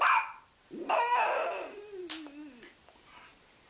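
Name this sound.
dog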